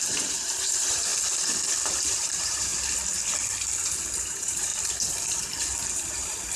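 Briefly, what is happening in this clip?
Vegetable Manchurian balls deep-frying in hot oil: a dense sizzle with fine crackles, starting suddenly as the first ball drops in.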